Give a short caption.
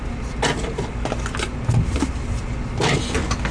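Scattered clicks and knocks of hands handling a cardboard box and trading cards in clear plastic holders, over a low steady hum.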